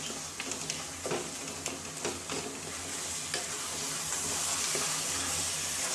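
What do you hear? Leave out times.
Thick jujube pickle mixture sizzling in a pan while a wooden spatula stirs it, with scattered scrapes and taps of the spatula against the pan over a steady hiss.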